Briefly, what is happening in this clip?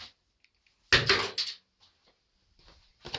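Small die-cast toy cars clattering against each other and the sides of a plastic storage bin as a hand rummages through them, in three short bursts of rattling with a few light clicks between.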